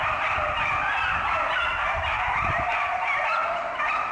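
A pack of beagles giving tongue together, a dense unbroken chorus of overlapping baying: the sound of hounds running a scent line.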